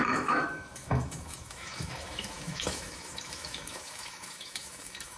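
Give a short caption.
Egg-dipped potato patties (aloo tikki) shallow-frying in a little hot oil in a nonstick frying pan, with a steady crackling sizzle.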